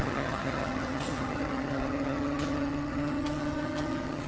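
Motorcycle engine running under way with a steady note that slowly climbs in pitch as it gains revs, over heavy wind rush.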